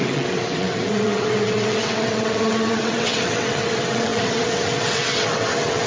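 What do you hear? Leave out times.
Vacuum cleaner motor running with a steady whine.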